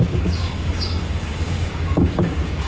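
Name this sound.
glass jar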